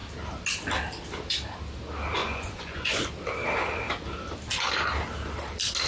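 Eating sounds at the table: slurping of seafood soup broth from a spoon and chewing, with sharp clicks of chopsticks and a metal spoon against the bowls.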